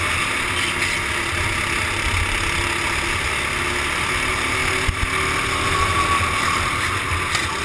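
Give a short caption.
Racing kart engines running at speed, heard through a helmet-mounted camera: a steady engine note that rises and falls with the throttle through the bends.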